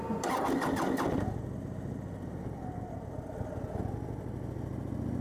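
Harley-Davidson touring motorcycle's V-twin being started: a short clatter of the starter cranking about half a second in, the engine catching after about a second and then idling steadily.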